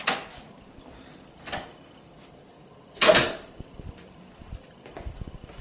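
An interior door being opened and shut: a latch click, a fainter click about a second and a half later, then a louder door knock about three seconds in. Soft footsteps follow.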